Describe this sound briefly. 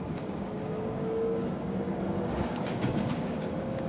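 Interior noise of a large BYD battery-electric bus under way: tyre and road rumble with rattles and knocks from the body and fittings, and the electric drive's whine gliding up and down in pitch as the bus speeds up and slows.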